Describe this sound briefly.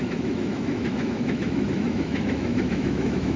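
Double-headed diesel locomotives of a passenger train passing at speed.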